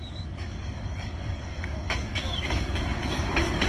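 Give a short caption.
Diesel passenger train passing close by: the locomotive's engine rumble and the wheels clattering over the rails, growing louder as it comes up and staying loud as the carriages roll past.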